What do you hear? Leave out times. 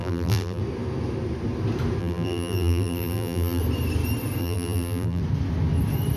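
Automated flatbread production line running: a steady low machine rumble.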